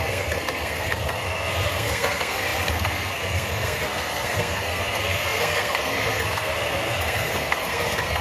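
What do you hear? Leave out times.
Railroad cars rolling directly overhead on the track: a steady, loud rumble of steel wheels on the rails.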